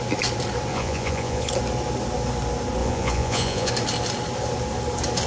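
Vacuum-tube transmitter running with a steady low electrical hum and faint steady tones, broken by scattered sharp crackling clicks, in small clusters about two seconds apart.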